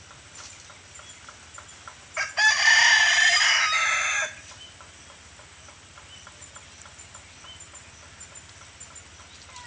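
A rooster crowing once, a single call about two seconds long, a few seconds in.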